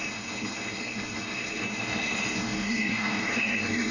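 Burger bun slicer running: its motor and conveyor belt make a steady mechanical whir with a constant high whine over a low hum.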